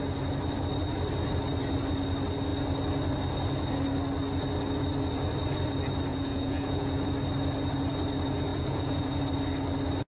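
Preserved Hastings diesel-electric multiple unit 1001 idling steadily at the platform: a constant low engine rumble with a steady hum and a thin high whine over it. The sound cuts off suddenly near the end.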